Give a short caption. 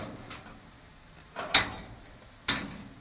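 Irregular knocks, clicks and clanks of metal garage door hardware being handled and worked by hand.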